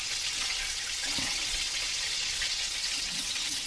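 Chicken pieces deep-frying in hot oil in a cast-iron skillet: a steady hiss of sizzling oil.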